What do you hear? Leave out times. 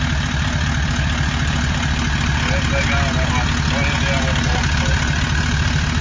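Toyota Land Cruiser troop carrier's engine running steadily at low revs as it crawls over deep ruts on a dirt track.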